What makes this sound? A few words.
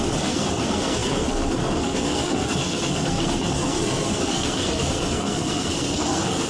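steam train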